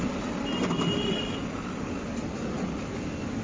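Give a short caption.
LiuGong hydraulic excavator's diesel engine running steadily under load as the arm and bucket dig soil, mixed with road traffic.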